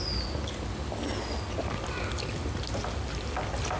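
Soft wet squishing and small clicks of fingers mixing rice with dal on steel plates, with a faint high chirp falling in pitch at the start and again about a second later.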